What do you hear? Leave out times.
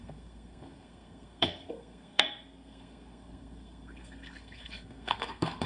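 Glass jars and a glass measuring jug being handled on a kitchen counter: a series of separate sharp knocks and clinks as they are picked up and set down, with liquid being poured.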